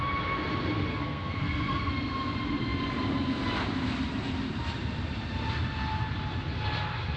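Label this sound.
jet engine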